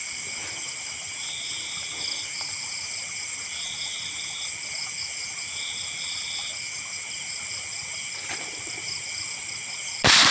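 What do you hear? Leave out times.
A steady chorus of night insects such as crickets.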